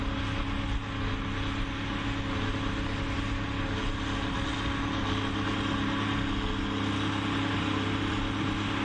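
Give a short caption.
Ford TW-30 tractor's diesel engine running steadily under load while pulling a New Holland 4860S large square baler, with the baler working.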